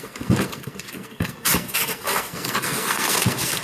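Cardboard shipping box being opened by hand: a thump about half a second in and a knock from the box and its flaps, then crinkling and rustling of brown kraft packing paper inside the box.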